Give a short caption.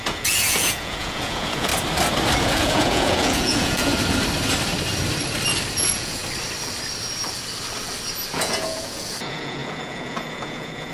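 Railroad cars rolling along the rails, wheels clattering and squealing. It comes in several cut-together stretches that swell and fade.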